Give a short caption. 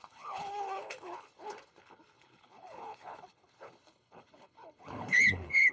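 Newborn American Pit Bull Terrier puppies, about four or five days old, whining.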